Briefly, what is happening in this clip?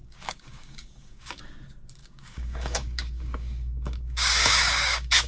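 Light clicking and scraping of a tool at the cut end of flexible metal (Greenfield) conduit.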